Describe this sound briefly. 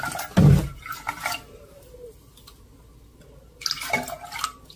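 Milk poured from a soup can into a stainless steel saucepan of tomato soup, splashing and dripping.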